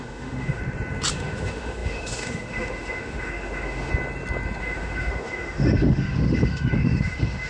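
A train horn sounding a held chord of several tones, starting about half a second in, with low rumbling swells near the middle and again near the end.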